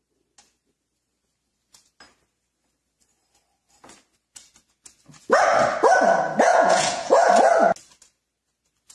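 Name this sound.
dog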